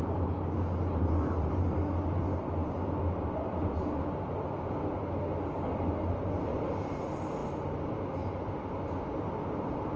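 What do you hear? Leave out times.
Interior of an MTR M-Train subway car running through the tunnel: a loud, steady rumble of wheels and running gear.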